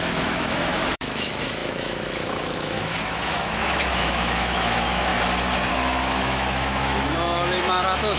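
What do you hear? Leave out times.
Heavy diesel trucks driving past one after another, their engines' pitch rising and falling as each one goes by.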